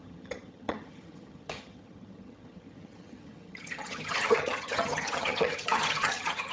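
A few water drips falling into a stainless steel bowl of water, then, from about three seconds in, a hand swishing the water around the bowl to spread dissolved wool wash soap through it.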